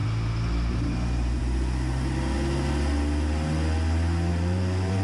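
2019 Mustang EcoBoost's turbocharged 2.3-litre four-cylinder, fitted with a Turbonetics NX2 turbo, catless downpipe and custom exhaust, running under load on a chassis dyno. The revs climb steadily, so the pitch keeps rising.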